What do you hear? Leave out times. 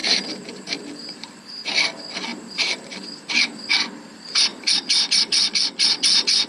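Metal threads of a 40 mm extension tube scraping as it is screwed by hand into the back of a Baader 10x60 Vario Finder. The scrapes come in short runs.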